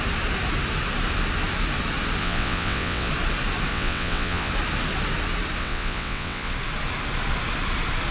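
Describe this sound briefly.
Steady outdoor city ambience: a low rumble of distant traffic under an even hiss, with no distinct events.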